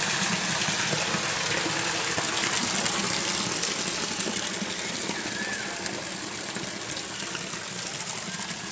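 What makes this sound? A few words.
fountain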